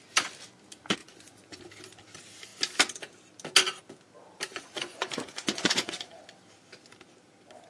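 Handling clatter on a workbench: a series of sharp clicks, knocks and clinks of objects being moved and set down, bunched mostly in the middle, with quieter gaps between.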